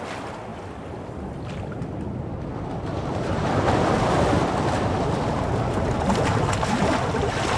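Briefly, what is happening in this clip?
Lakeside wind and lapping water, an even rushing that swells and fades.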